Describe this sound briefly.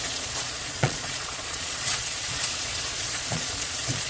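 Seasoned ground beef sizzling as it browns in a frying pan, stirred with a wooden spoon that scrapes and knocks against the pan.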